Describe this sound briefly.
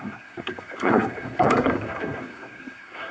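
Fishing reel drag giving three short high-pitched buzzes as a hooked corvina takes line, mixed with clicks from the reel and rod handling and water slapping against the kayak.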